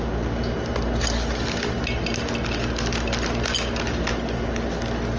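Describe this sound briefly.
Scattered light metal clicks and taps from a treadmill drive motor and its flywheel being handled and worked on by hand, over a steady low hum.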